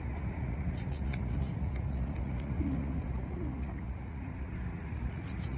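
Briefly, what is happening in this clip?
Glass bangles clinking in short bursts on the wrists of hands scaling and cutting fish with a knife, over a steady background hiss.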